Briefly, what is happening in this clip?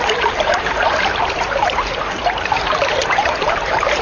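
Running water, a steady trickling and splashing like a stream, with no breaks.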